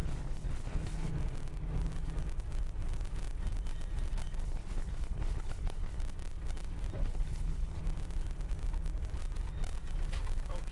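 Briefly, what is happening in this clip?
Inside the cab of a 1998 Georgia Boy Maverick motorhome driving forward on a gravel road: a loud, steady, low engine and road rumble with a dense crackle of small clicks and rattles.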